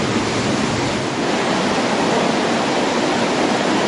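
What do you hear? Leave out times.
Floodwater rushing in a steady torrent, a dense even roar of moving water.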